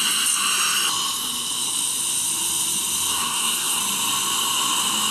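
Surgical implant handpiece drilling into jawbone under saline irrigation: a steady high whine with hiss, changing slightly about a second in.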